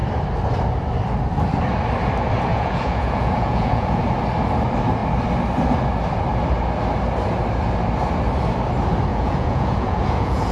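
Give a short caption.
Moscow metro 81-775/776/777 train running at speed, heard from inside the car.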